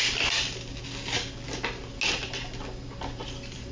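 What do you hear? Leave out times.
Plastic shrink wrap being peeled and torn off a lithium-ion battery pack by hand.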